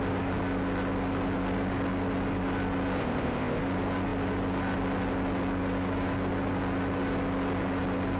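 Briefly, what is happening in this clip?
Tracked drilling rig running under load while drilling through a buried boulder: a loud, steady engine and drill drone with a deep hum that holds unchanged throughout.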